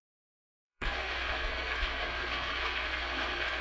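Dead silence for about the first second, then a steady hiss of background noise with a low hum, with no speech.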